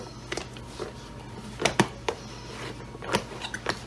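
Red rubber gloves being pulled onto the hands: faint rubbing with half a dozen short clicks and snaps, the sharpest about two seconds in.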